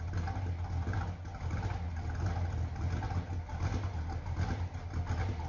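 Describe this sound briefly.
1969 Dodge Charger engine cold-starting.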